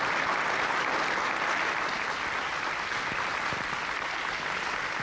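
Audience applauding, starting abruptly and easing a little after a couple of seconds.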